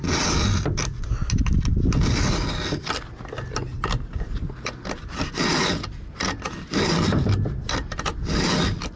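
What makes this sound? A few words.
chainsaw file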